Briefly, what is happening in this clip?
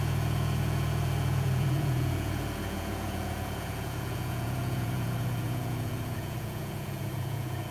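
Zanussi ZWF844B3PW washing machine on its short final spin.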